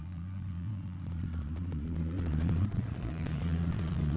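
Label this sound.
engine, wrench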